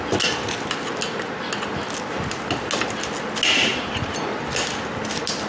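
A flat screwdriver prying at the crimped sheet-metal clamp tabs on a microwave oven magnetron's cover: scattered small metal clicks and scrapes, with one louder metallic clank a little before three and a half seconds in. The tab is being forced open.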